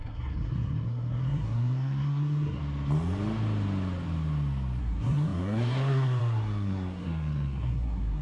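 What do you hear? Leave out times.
Mitsubishi Triton turbo-diesel running through a 3-inch straight-pipe exhaust, loud and steady.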